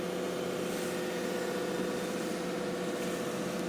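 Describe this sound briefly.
A boat's engine running steadily while under way: a loud, even drone that holds one pitch.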